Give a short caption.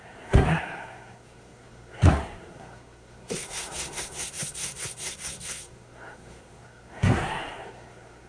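Bare heels dropping onto a floor mat in sets of three soft thuds as part of a qigong kidney exercise.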